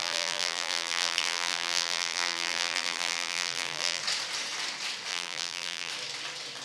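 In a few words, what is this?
applause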